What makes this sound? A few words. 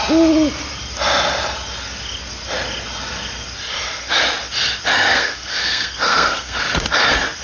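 owl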